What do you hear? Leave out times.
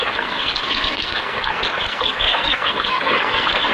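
A brood of mallard ducklings peeping continuously: many short, high calls overlapping in a dense, busy stream.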